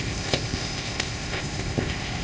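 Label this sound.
impact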